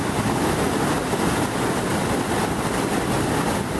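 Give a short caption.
Waterfall pouring over rock into a pool: a steady, loud rush of water.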